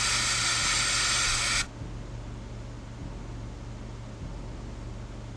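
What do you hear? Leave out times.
Steady low drone of a horror soundtrack, a hum with hiss like a machine room.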